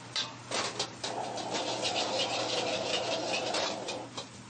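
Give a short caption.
Metal ladle stirring and scraping egg and rice around a wok over a gas flame, with sizzling, in two long spells. Sharp clanks of the ladle against the wok come between them. A steady low hum runs underneath.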